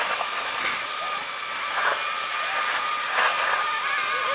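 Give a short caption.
Thunder from a storm played back sped up about fifteen times, so it comes through as repeated short crackling bursts over a steady hiss.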